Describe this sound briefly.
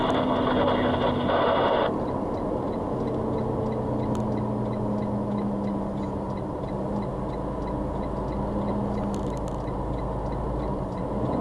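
A semi truck's engine, heard from inside the cab as the truck slows.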